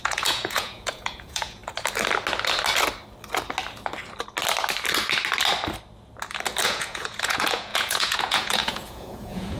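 Foil-lined paper wrapper of a block of butter being unfolded and peeled open by hand, crinkling in four bursts with short pauses between.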